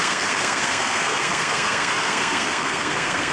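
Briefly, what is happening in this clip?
Rushing mountain stream.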